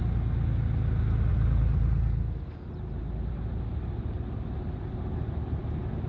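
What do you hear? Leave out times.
Subaru WRX STI engine and road noise heard inside the cabin, a steady low rumble growing slightly louder.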